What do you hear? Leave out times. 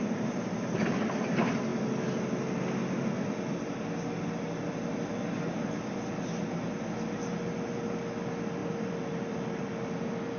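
Bus driving, heard from inside the passenger cabin.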